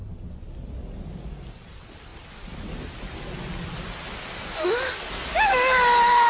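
Heavy rain building up to a steady downpour. About four and a half seconds in, a young male voice breaks into an anguished cry that rises and is held as a long wail of grief.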